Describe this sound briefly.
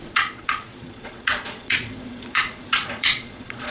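About a dozen sharp clicks and taps, one at a time at uneven intervals, as small 3D-printed plastic stamps with magnet backings are set down one by one on a wooden tabletop.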